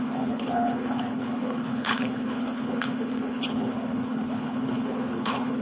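Toasted peanuts cracking: four short, sharp crunches spread a second or more apart, the loudest about one and a half seconds in, over a steady low hum.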